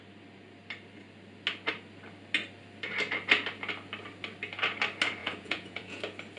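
Hand work on an angle grinder and its metal stand: irregular clicks, clinks and knocks of metal and hard plastic parts as a Parkside PWS 125 E4 angle grinder is fitted into a Powerfix angle grinder stand. A few single knocks come first, then a quick run of taps from about two and a half seconds in until near the end.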